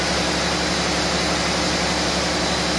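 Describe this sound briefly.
2018 Volvo D13M 13-litre inline-six turbo diesel, rated 455 hp, running on a test stand out of the truck for a test run. It runs steadily.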